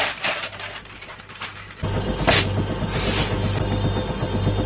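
Sheet of parchment baking paper rustling and crackling as it is handled, then a single sharp knock about two and a half seconds in, with a steady low hum underneath from about two seconds on.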